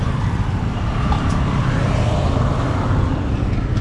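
Steady low rumble of street traffic, with a vehicle engine running nearby.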